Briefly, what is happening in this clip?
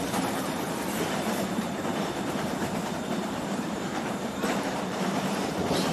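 Chairlift terminal machinery running steadily, the chairs and rollers clattering through the station, with a few sharp clacks.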